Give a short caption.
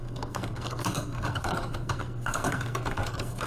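Typing on a computer keyboard: quick, irregular keystrokes over a steady low hum.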